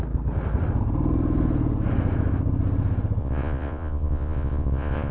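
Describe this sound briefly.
Royal Enfield Thunderbird 350 single-cylinder engine running as the motorcycle rides down a rough dirt track.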